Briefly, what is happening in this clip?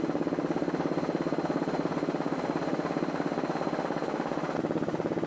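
Helicopter in flight, heard from on board: a steady engine and rotor drone whose low hum shifts slightly in pitch now and then.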